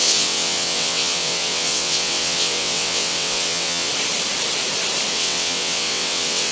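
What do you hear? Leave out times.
Heavy rain falling steadily: a dense, even hiss.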